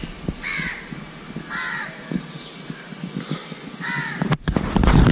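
A crow cawing, three separate caws over a few seconds. Near the end a short, loud burst of low rumbling noise, like wind or handling on the microphone, is the loudest thing.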